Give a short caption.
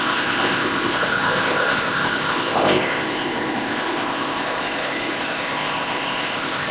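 Samsung Navibot SR855 robot vacuum.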